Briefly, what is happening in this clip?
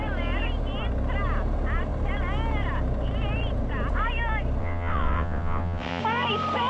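Motorcycle riding noise, a low engine and wind rumble.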